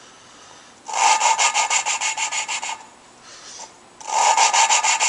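A new valve being lapped into its seat in a Suzuki G16A 16-valve cylinder head: a suction-cup lapping stick spun rapidly back and forth between the palms grinds the valve against the seat with grinding compound, giving two bouts of fast gritty rubbing with a short pause between. The grinding, scratching sound at the start of each bout shows the valve and seat are not yet fully lapped in.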